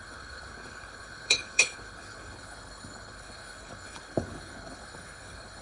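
Two sharp clinks of a spoon against a steel cooking pot of boiling rice, close together about one and a half seconds in, then a softer knock a few seconds later as the rice is stirred with a wooden spoon.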